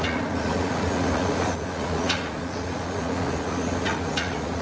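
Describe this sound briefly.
Steam-powered rice mill at work.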